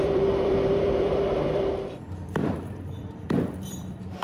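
Steady machine hum for about two seconds, then it drops away and three sharp knocks follow, about a second apart.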